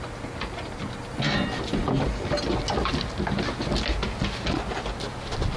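Goldendoodle puppies scuffling at play on wooden deck boards: a scattered run of light taps and clicks from paws and claws.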